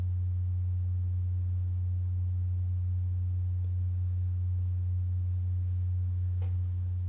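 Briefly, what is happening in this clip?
A steady low-pitched hum, one unchanging tone that stays at an even level throughout.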